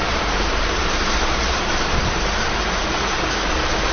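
Steady background noise with a low rumble and no distinct events.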